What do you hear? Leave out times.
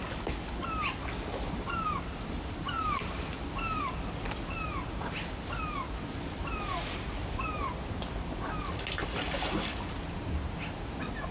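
A bird calling over the steady rush of river water.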